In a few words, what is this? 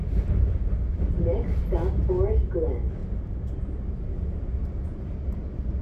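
train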